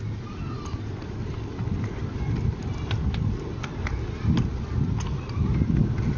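Miniature railway train running along the track, heard from aboard: a low rumble of wheels on rail that grows louder towards the end, with scattered sharp clicks.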